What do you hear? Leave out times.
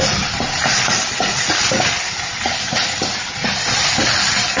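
Chopped onion, ginger and green chilli sizzling in hot oil in a frying pan while a spatula stirs them, clicking and scraping against the pan. The sizzle swells and fades over and over with the stirring strokes as the onion sautés toward translucent.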